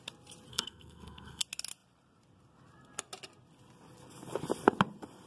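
A blade cutting the seal on a cardboard phone box, with small clicks and scrapes, then cardboard scraping and rubbing as the box lid slides off, with two sharp knocks about four and a half seconds in that are the loudest sounds.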